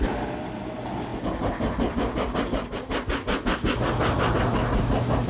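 Aqua-massage capsule running, its water jets pulsing rapidly and rhythmically under the mattress, several beats a second. A steady low pump hum joins about three and a half seconds in.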